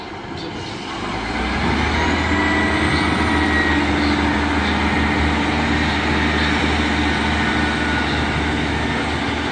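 Class 158 diesel multiple unit's underfloor diesel engines opening up as the train pulls away, a steady low drone that swells about a second in, with a faint high whine rising in pitch above it.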